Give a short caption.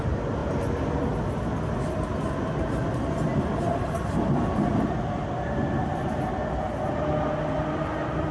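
Kawasaki Heavy Industries C151 metro train heard from on board: traction motor whine rising slowly in pitch over a steady rumble of wheels on rail.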